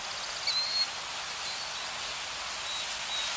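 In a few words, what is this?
bird ambience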